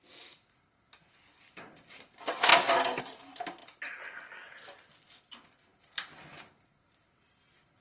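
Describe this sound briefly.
Chicken wire being bent and pressed by hand against foam blocks: scattered light scrapes, rustles and small clicks.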